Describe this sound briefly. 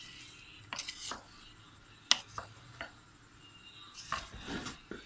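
Spoon mixing cooked rice in a metal pot: soft scraping of the rice and utensil against the pot, with three sharp knocks of the spoon on the pot.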